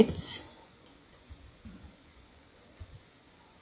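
Light, scattered computer keyboard key clicks, a handful of single taps spread over a couple of seconds as text is typed.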